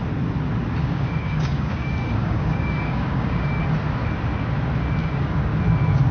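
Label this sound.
reversing alarm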